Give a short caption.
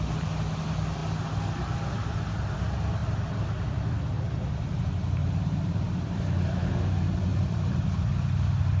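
A vehicle's engine running as it drives through floodwater.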